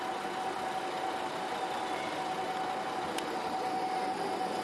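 Steady street traffic noise with a constant mid-pitched hum, and one sharp click a little under three and a half seconds in.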